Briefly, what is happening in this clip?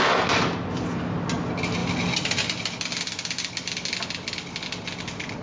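Airsoft magazine and rifle being handled.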